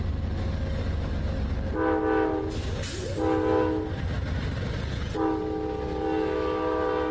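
Amtrak diesel locomotive's multi-chime air horn sounding three blasts, two short and then a longer one, over the steady rumble and wheel clatter of the passing passenger train.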